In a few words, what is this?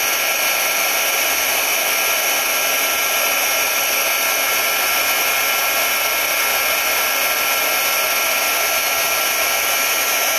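heat gun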